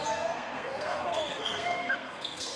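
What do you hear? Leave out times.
Basketball game in play in a reverberant school gym: a basketball bouncing on the hardwood floor amid constant calls and shouts from players and spectators.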